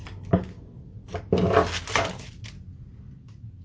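Hard plastic clicks and the rustle of a clear plastic sleeve as a rubber leaf stamp and a clear acrylic stamp block are handled on the desk. A sharp click comes about half a second in, and a louder burst of rustling and clicking falls around the middle.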